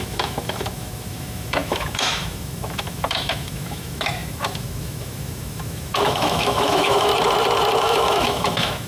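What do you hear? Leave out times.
Electric sewing machine running a straight stitch in two short runs.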